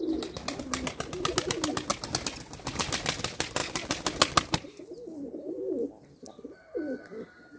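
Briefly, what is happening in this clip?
A flock of Hünkari domestic pigeons cooing over and over with low, rolling coos.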